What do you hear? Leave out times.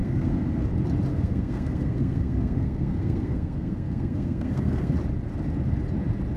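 Boeing 787-8 airliner rolling on the ground, heard from inside the passenger cabin: a steady, deep rumble of engines and wheels, with a faint steady high tone above it.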